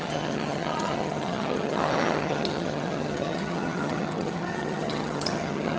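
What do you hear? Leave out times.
Background chatter of many indistinct voices in a busy, echoing indoor hall.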